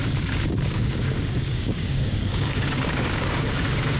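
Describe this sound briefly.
A steady low rumble of wind on the camera microphone mixed with mountain bike tyres rolling at speed over a dry dirt trail.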